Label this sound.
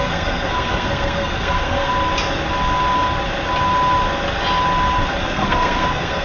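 backup alarm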